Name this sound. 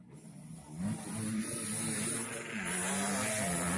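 motorcycle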